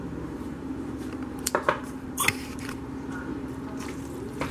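A spatula stirring and turning thick, saucy pasta in a metal saucepan, with a few sharp knocks and scrapes against the pot about one and a half to two and a half seconds in and another near the end, over a steady low hum.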